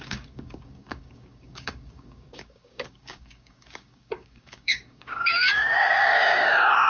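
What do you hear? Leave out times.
Serama bantam roosters pecking and tearing at napa cabbage leaves: many quick, crisp beak clicks and crunches.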